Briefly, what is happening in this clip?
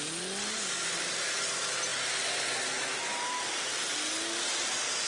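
Busy city road traffic.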